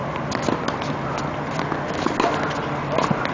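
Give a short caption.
Tennis balls being struck with racquets on the courts.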